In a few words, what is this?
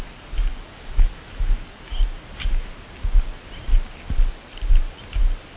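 footsteps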